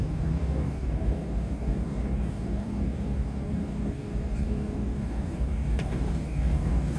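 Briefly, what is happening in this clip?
Scania L94UB Wright Solar single-deck bus's diesel engine running, heard from inside the passenger saloon, a steady low drone whose note shifts a couple of times.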